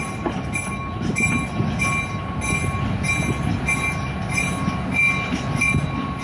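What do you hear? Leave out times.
Strasburg Rail Road locomotive #8618 and its cars moving slowly while switching: a steady low rumble with a few short wheel squeals and clanks.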